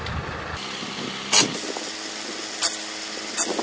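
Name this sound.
wheel bolts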